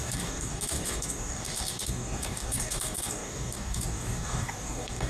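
Typing on a computer keyboard: irregular key clicks, some in quick runs with short pauses between.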